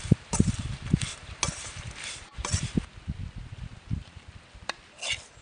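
Metal spoon stirring and scraping fried brinjal pickle (moju) around a metal wok, in a string of uneven scrapes and light clinks about once a second.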